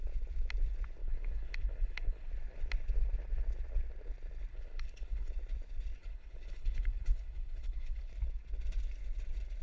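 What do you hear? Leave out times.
Mountain bike clattering and rattling over a rocky, cobbled trail at speed, with many small knocks from the tyres and frame over the stones. Heavy wind rumble on the microphone runs under it.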